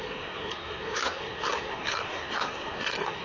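A person chewing raw green onion close to the microphone: crisp crunches about every half second, five or six in all, starting about half a second in.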